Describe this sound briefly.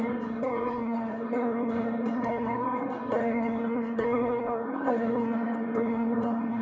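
Peal of six church bells ringing together, their strokes coming again and again in a steady repeating cycle over a layered, lingering hum.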